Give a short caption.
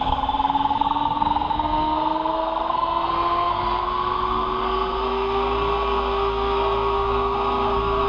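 Radio-controlled helicopter (T-Rex 600 mechanics in a Bell 222 scale fuselage) spooling up on the ground.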